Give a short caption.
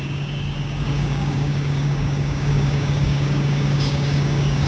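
An engine running steadily with a low drone.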